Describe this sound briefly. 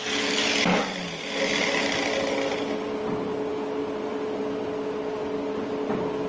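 An angle grinder on sheet metal runs loud.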